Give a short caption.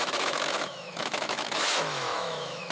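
Supercharged nitro-burning engine of a vintage AA/FA fuel altered drag car running loudly at a cackle.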